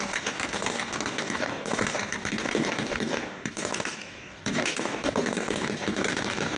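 Reenactment battle gunfire with blank rounds: dense, rapid, overlapping shots several to the second, with a brief lull around the middle before the firing picks up again.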